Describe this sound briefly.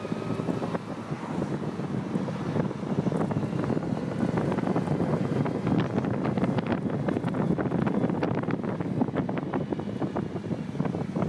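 Wind buffeting a phone microphone taped to a riding SYM Symply 50cc four-stroke moped.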